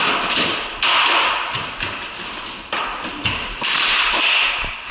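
Ball hockey played on a concrete floor: sticks and ball give sharp taps and thuds. Between them come several bursts of hissing noise, each about a second long.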